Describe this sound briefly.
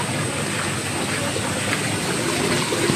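Steady trickling of water: the nutrient solution running through the PVC channel pipes of a hydroponic tomato system, with a thin steady high tone above it.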